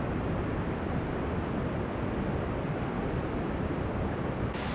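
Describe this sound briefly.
Mountain river rapids rushing steadily over rocks.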